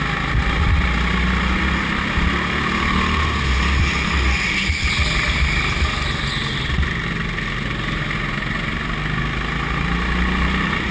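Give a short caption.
Go-kart engine running as the kart laps the track, heard from on board the kart.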